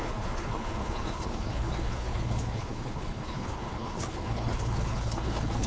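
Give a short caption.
Large truck's diesel engine running under way, heard inside the cab along with road noise, a steady hum.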